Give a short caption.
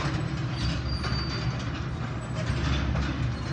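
Steady low mechanical hum and rumble under a continuous hiss, with a few short faint high squeaks.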